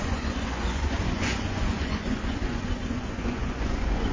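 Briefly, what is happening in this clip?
Outdoor street background noise: a steady low rumble of traffic.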